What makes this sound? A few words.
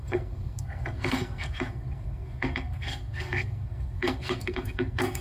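knitting needles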